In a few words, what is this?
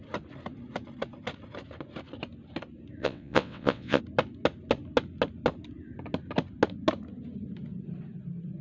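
bolo knife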